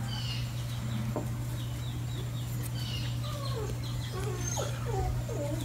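Birds calling: short high chirps throughout and, in the second half, a run of lower, wavering calls, over a steady low hum.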